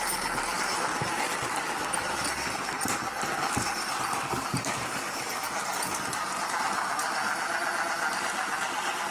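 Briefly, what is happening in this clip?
A knobbly plastic wobble ball dog toy making its giggling noise as a Boxer puppy rolls and mouths it. A few sharp knocks of the ball stand out.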